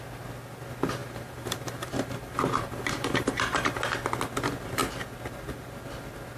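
Light plastic clicks and rattles as a 35 mm film cartridge is handled and seated in the film chamber of a Dolphin Spinner 360 panoramic camera. A quick run of small clicks in the middle is followed by one sharper click about four and a half seconds in.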